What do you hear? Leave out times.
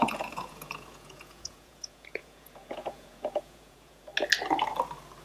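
Thick green smoothie poured from a blender cup into drinking glasses in two pours.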